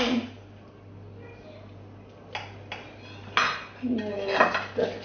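A metal knife clinks and scrapes against ceramic plates as a wedge of potato omelette is cut and slid onto a small plate. There are a few separate clicks, with a busier run of clinks and scrapes in the last two seconds.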